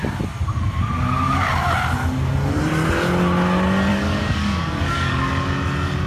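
Ford Sierra's 2.0 DOHC four-cylinder engine working hard through a cone slalom. Its pitch climbs for a few seconds, drops sharply about four and a half seconds in, then holds steady. Tyres squeal briefly about one and a half seconds in.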